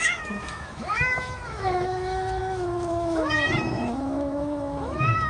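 Domestic cat meowing: a short meow, then two long, drawn-out meows that sink in pitch, and a short meow near the end.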